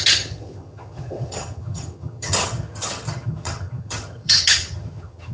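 Scattered light clicks, rattles and rustles from a wire dog crate as treats are handed in to a puppy lying inside it. The sharpest clicks come just after the start and again about three-quarters of the way through.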